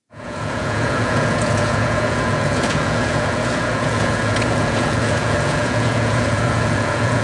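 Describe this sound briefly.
Steady machinery hum with a low drone and several fixed tones.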